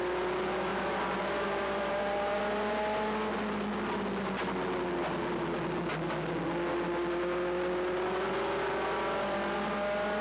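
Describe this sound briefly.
A race truck's engine heard from inside its own cab at racing speed.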